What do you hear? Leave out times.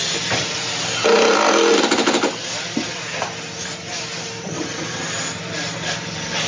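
Cordless impact driver driving screws into a hardwood frame.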